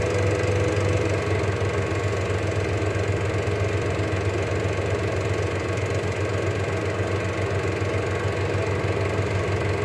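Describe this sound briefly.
Cine film projector running.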